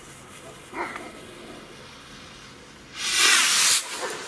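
Firework rocket launching about three seconds in: a loud rushing hiss lasting just under a second.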